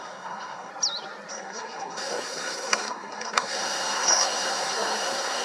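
Open-field ambience: a steady hiss with two short, high bird chirps, one about half a second in and one past the middle.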